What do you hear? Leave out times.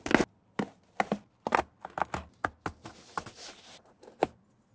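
Small scissors snipping and picking through a sneaker's sole stitching, a run of sharp clicks.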